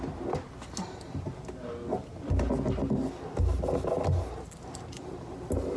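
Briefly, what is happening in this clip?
Hands working at a kitchen countertop: small clicks and clinks of metal scissors being handled, with rubbing and pressing on the counter surface.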